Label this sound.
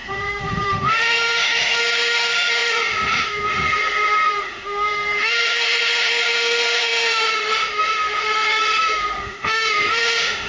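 steam whistle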